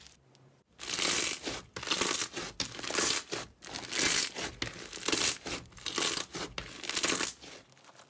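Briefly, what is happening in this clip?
Hands squishing and kneading slime, a dense run of sticky crackles and pops.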